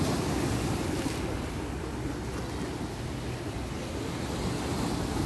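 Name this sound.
waves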